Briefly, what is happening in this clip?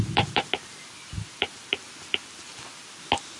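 Stylus tip tapping and clicking on an iPad's glass screen while handwriting: quiet, sharp clicks in small clusters with pauses between.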